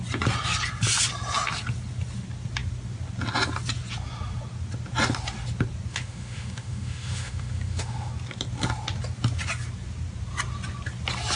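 Hand-held blade cutting leather on a cutting mat: faint, intermittent scratchy strokes and small clicks as the blade chews around a corner, over a low steady hum.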